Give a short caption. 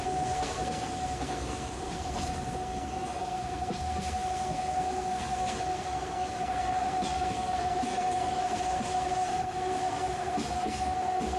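Running noise heard inside a 185 series electric train car.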